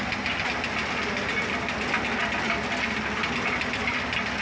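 Engine-driven corn sheller running steadily with a rapid, even knocking, as corn in the husk is fed into it to be stripped of its kernels.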